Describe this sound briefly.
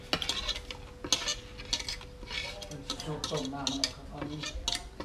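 Metal spoon and fork scraping and clinking against a ceramic plate: a run of sharp, irregular clicks and scrapes.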